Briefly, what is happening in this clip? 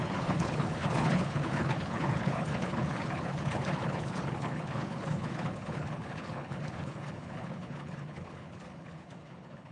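Steady rain.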